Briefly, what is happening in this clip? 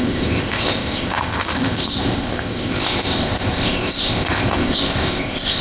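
Small birds chirping over and over in the background, short high chirps.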